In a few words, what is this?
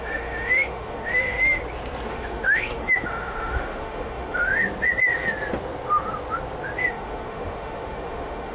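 whistling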